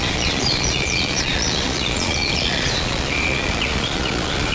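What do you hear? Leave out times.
A chorus of birds chirping and twittering in quick, high, overlapping calls that come and go in clusters, over a steady background noise.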